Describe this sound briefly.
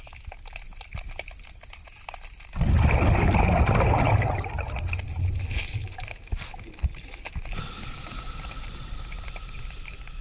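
Underwater sound of a scuba dive in a river: a steady low rumble with scattered clicks and knocks as gloved hands sort through debris.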